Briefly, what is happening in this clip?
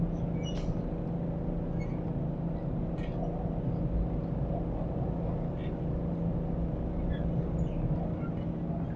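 Steady drone of city traffic.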